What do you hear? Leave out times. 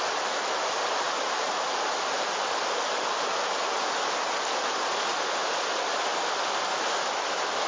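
Mountain stream water rushing steadily over a rocky riffle.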